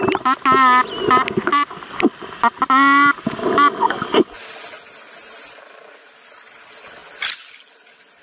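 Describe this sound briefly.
Dolphins whistling and squeaking.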